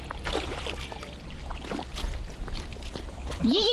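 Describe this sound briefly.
A hooked redfin perch splashing at the surface while it is reeled in on a spinning reel.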